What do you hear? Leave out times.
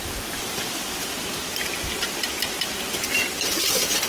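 Glass tea glasses and their saucers clinking lightly as they are shifted on a metal tray.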